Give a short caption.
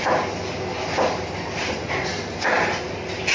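Steady hum of a running countertop electric oven, with six sharp clicks or knocks at uneven intervals.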